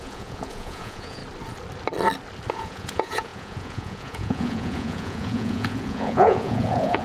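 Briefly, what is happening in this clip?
Minced meat with green chilli peppers and greens sizzling steadily in a hot pan.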